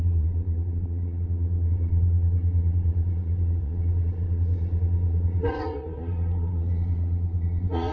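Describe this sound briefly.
Diesel freight locomotives approaching with a steady low engine rumble.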